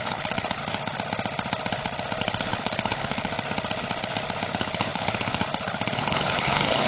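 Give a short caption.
Kolm 65 cc four-stroke engine and propeller of a large-scale RC Demoiselle model running on the ground at varying speed.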